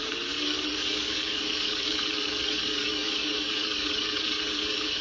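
400 W three-phase alternator run as a motor at 69 V, settling at speed just after the start and then running steadily with a whine over a hiss. Its bearings have just been repacked with grease on one side, and the owner finds it sounds quieter for it.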